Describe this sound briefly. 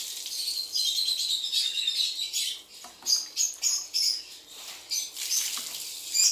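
Water running and splashing as palm fronds are rinsed, with small cage birds chirping constantly throughout.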